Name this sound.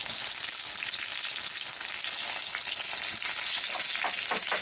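frying pan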